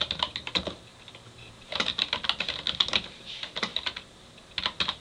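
Typing on a computer keyboard: quick, light key clicks in a few short runs with brief pauses between.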